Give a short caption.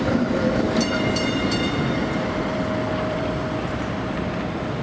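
Kawasaki K-car light rail vehicle rolling away along curved street track.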